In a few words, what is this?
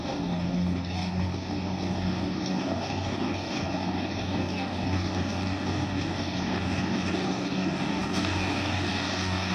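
combine harvester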